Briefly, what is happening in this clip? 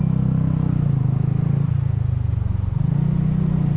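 Bajaj Boxer's single-cylinder four-stroke engine running at road speed, its note rising and falling repeatedly with throttle changes.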